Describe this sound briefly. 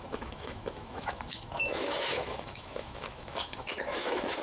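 Close-up eating of raw spiny lobster: many sharp clicks and crackles of shell being bitten and chewed.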